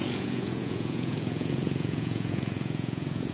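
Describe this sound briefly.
Road traffic.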